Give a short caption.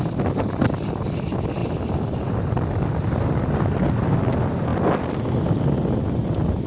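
Wind rushing and buffeting over the microphone of a phone carried on a moving motorcycle, a loud steady noise with a few brief gusts.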